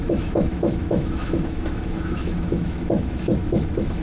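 Dry-erase marker writing on a whiteboard: a string of short, irregular squeaks and taps as letters are written, over a faint steady room hum.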